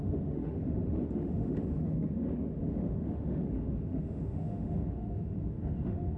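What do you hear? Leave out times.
Keisei Electric Railway commuter train running, heard from the driver's cab: a steady rumble of wheels on rail with a motor whine.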